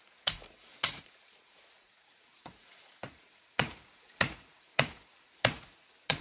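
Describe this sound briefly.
Wood being chopped with a blade.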